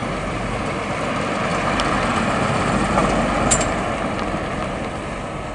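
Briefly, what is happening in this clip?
1954 Bentley R-Type saloon driving by at low speed.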